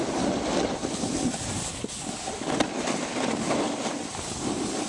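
Snowboard sliding and scraping over packed snow, a steady rough rushing noise, with a sharp click about two seconds in and another soon after.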